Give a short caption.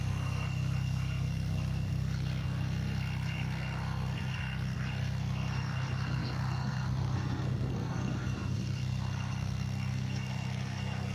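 Cessna 210's six-cylinder piston engine and propeller running steadily at low power, an even drone, with a thin high whine held underneath.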